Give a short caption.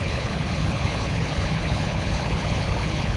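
1997 GMC Sierra pickup engine idling steadily, circulating freshly added radiator flush through the cooling system.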